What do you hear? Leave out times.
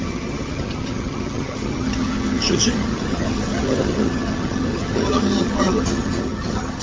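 Indistinct voices of firefighters talking over a steady low rumble.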